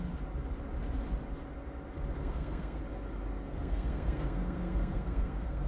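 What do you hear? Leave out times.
Interior sound of a Scania-chassis Alexander Dennis Enviro300 single-deck bus on the move: a steady low engine and road rumble, with the engine note stepping up and down several times as it changes speed, over light rattles from the interior.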